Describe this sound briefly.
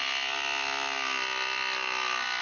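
Small electric motor of a battery-powered spinning-magnet flapper paddle boat, running with a buzzing whine whose pitch wavers up and down.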